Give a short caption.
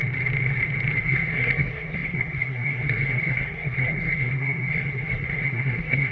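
Steady wind and road noise on a handlebar-mounted camera while a bicycle rolls along a paved road.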